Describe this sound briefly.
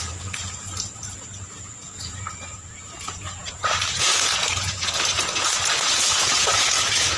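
Dry palm fronds and leaf litter crackling and rustling as someone moves through them and pushes them aside.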